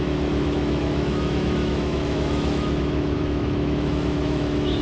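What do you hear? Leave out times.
An engine running steadily at a constant speed, a continuous hum that does not change pitch.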